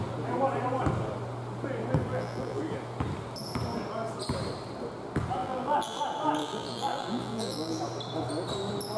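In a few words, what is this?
basketball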